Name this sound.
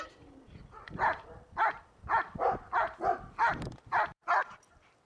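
dog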